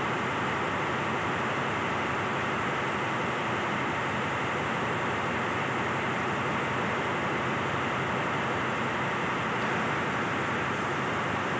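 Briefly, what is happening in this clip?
Steady hiss of heavy rain mixed with a passenger train's coaches rolling slowly past, with no clear wheel beat.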